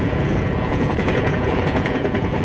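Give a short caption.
Duronto Express passenger coaches passing at speed close by.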